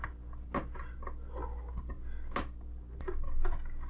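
Small wire plugs clicking and tapping against the layout surface as they are fed down a drilled hole: scattered light clicks, two sharper ones about a second and two and a half seconds in, over a faint low hum.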